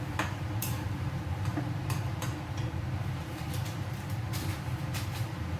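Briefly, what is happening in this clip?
Kitchen background noise: a steady low hum with light clicks and clinks scattered irregularly throughout.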